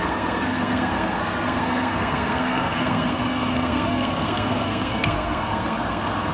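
CNC milling machine cutting an aluminium part with a small tool: a steady machine running noise, with a low hum that comes and goes through the middle. A sharp click right at the start.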